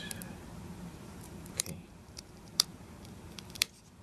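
Sharp plastic clicks and taps as fingers handle a laptop LCD panel, its display cable and the plastic bezel edge. The three loudest clicks come about a second apart in the second half. There is a brief high squeak near the start.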